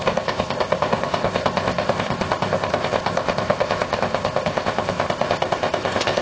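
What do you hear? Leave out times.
1956 Chrysler New Yorker's 354 Hemi V8 idling in neutral with the wheels off the ground, over a steady rhythmic 'dong dong dong' knock from the rear axle and drive shaft turning freely. The knocking comes only while the brakes are off, which points to the driveline rather than the engine.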